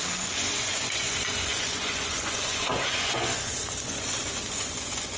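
Fish fillets sizzling in butter and olive oil in a cast-iron skillet, with a few clicks and scrapes of a metal slotted spatula against the pan as the fillets are lifted out, the sharpest about three seconds in.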